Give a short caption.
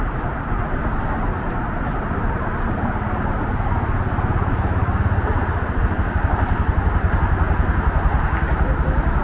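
Steady hum of road traffic.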